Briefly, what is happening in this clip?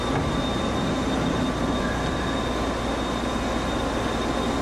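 Cincinnati-Milacron 18C CNC turning center running behind its closed door: a steady mechanical whir with a constant high whine and lower hum, unchanging throughout.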